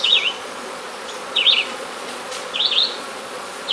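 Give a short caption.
Honeybees buzzing around opened hives: a steady hum.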